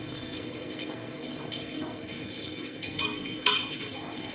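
Almond-paste gravy simmering steadily in a metal kadhai, with a metal spatula scraping and clinking against the pan twice about three seconds in as chopped fenugreek leaves go in.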